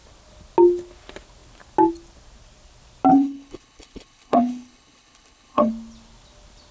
hoscheid, sound object, erdxylophon
At the Hoscheid Klangwanderweg - sentier sonore. A Sound object by Michael Bradke entitled Erdxylophon. The object consists of a wooen ground construction in the center of two benches. on top of the construction are tuned, wooden panels that can be played with two sticks. Its an outdoor instrument.
Hoscheid, Klangobjekt, Erdxylophon
Auf dem Klangwanderweg von Hoscheid. Ein Klangobjekt von Michael Bradke mit dem Titel Erdxylophon. Das Objekt besteht aus einer hölzernen Bodenkonstruktion in der Mitte von zwei Bänken. Auf der Konstruktion sind gestimmte hölzerne Elemente, die mit zwei Stöcken gespielt werden können.
Mehr Informationen über den Klangwanderweg von Hoscheid finden Sie unter:
Hoscheid, élément sonore, xylophone du sol
Sur le Sentier Sonore de Hoscheid. Un objet sonore intitulé le xylophone du sol créé par Michael Bradke.
Hoscheid, Luxembourg, 3 June, 18:51